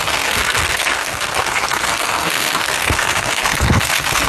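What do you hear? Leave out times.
A pit bull pulling hard on its leash along pavement with the handler hurrying behind: a steady rushing noise full of quick scuffs and clicks from footsteps and the jostling harness and leash.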